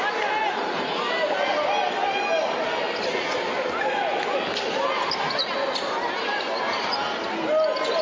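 A basketball being dribbled on a hardwood court, with a steady background of voices in the arena.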